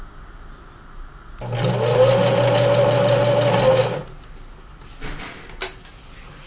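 Electric sewing machine stitching fabric. It starts about one and a half seconds in, runs steadily for about two and a half seconds, then stops; a couple of short knocks follow.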